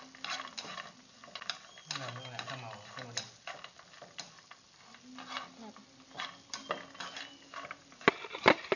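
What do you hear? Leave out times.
Wooden chopsticks stirring and scraping sugar-and-garlic-coated peanuts around a nonstick frying pan, a steady run of small clicks and rattles.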